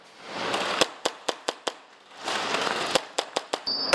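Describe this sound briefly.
Airsoft gunfire: sharp pops in quick strings, many close together, alternating with stretches of steady noise.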